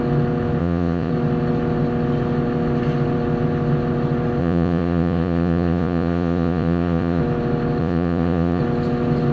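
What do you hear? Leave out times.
Wheel loader's diesel engine running steadily, heard from inside the cab, as a drone that holds one pitch throughout.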